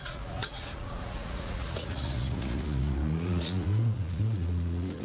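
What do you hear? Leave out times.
Food stir-frying in a wok: steady sizzling with repeated clanks and scrapes of a metal spatula against the pan.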